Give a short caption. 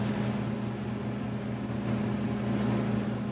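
John Deere 70 Series combine engine running steadily at high idle, heard inside the cab as an even low hum, as the header calibration requires.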